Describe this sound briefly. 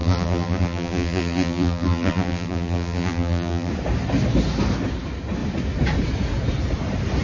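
Freight train of boxcars rolling past close by: a steady rumble of steel wheels on rail, with scattered clacks and knocks as the cars go over the rail joints.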